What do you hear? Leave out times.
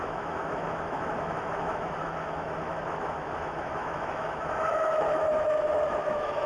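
A Hamburg U-Bahn DT3-E metro train running, heard from inside: steady rolling noise with a low motor hum.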